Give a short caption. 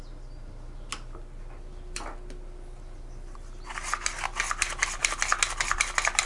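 Recoil starter of a Redmax EBZ8500 backpack leaf blower being handled and tested after reassembly: a few single clicks.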